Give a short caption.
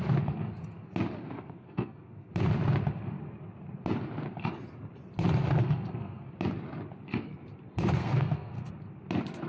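Fireworks display.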